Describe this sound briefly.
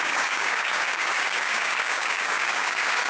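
Audience applauding steadily, a dense, even clapping that holds throughout.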